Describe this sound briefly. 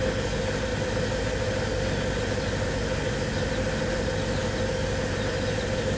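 A steady mechanical hum, as of a motor or engine running, with a constant tone and no change in speed.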